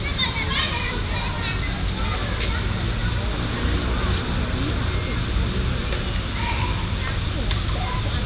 夢幻公園, Zhongli Dist., Taoyuan City - in the park
in the park, Children, Cicada cry, traffic sound, Binaural recordings, Sony PCM D100+ Soundman OKM II